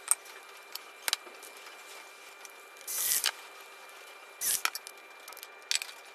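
Light clicks and knocks of wooden CNC parts and small metal hardware being handled and set down on a table, with two short scraping rustles near the middle, over a faint steady hum.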